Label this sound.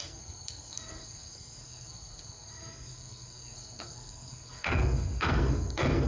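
hammer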